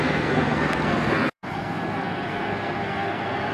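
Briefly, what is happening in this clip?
Mixed road traffic of buses, cars and auto-rickshaws driving past with their engines running.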